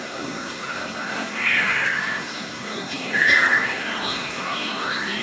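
Lesser whistling ducks and their ducklings calling: a run of short chirps and whistles, with two louder calls about one and a half and three seconds in.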